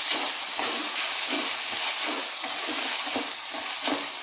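Ground beef sizzling in a frying pan while a wooden spatula stirs and scrapes through it, about two or three strokes a second, over a steady sizzle.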